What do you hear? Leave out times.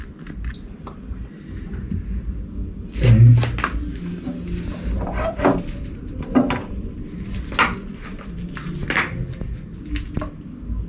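Utensil sounds of a spoon working on a flat flour wrapper on a tiled counter: scattered light clicks and scrapes as sauce is spread and shredded vegetable filling is spooned on.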